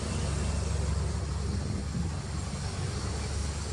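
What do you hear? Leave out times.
Road traffic dominated by the low engine drone of a city bus passing close by, with tyre and traffic noise.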